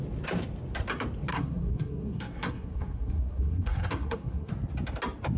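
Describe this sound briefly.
Irregular metallic clicks and taps of hand tools working a car battery's fittings under the bonnet during a battery change, over a steady low rumble.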